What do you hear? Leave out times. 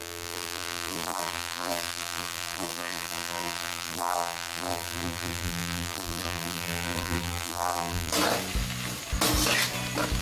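Steel spatula scraping and knocking against an aluminium kadai as fried rice is stirred and tossed, in irregular strokes.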